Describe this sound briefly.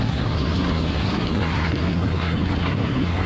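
Motorcycle running steadily at highway speed: a low, even engine drone under heavy wind rush on the rider's microphone.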